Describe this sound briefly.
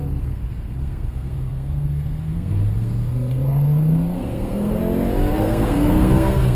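BMW M6's naturally aspirated 5.0-litre V10 accelerating hard under full throttle, heard from inside the cabin.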